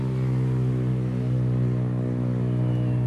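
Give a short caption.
A motor engine running steadily.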